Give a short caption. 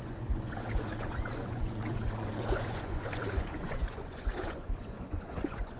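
Shallow seawater lapping and splashing close to a camera held just above the surface, with wind on the microphone.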